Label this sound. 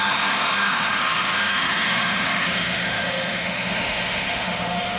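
string trimmer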